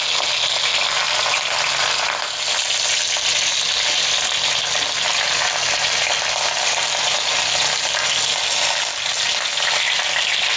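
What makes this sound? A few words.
frying fish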